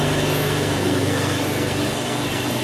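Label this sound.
machine hum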